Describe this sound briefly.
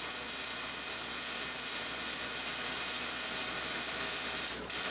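Wire-feed (MIG) welder arc crackling and hissing steadily as a bead is run along a steel angle-iron seam.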